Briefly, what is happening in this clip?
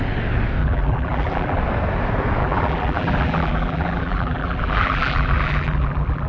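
Cars passing on a wet, slushy road, their tyres hissing through the slush in three swells as each goes by.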